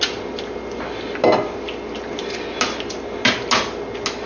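Metal kitchen tongs clicking against a wire cooling rack as pieces of marinated pork are set down: a handful of separate light clicks, one of the loudest about one and a half seconds in.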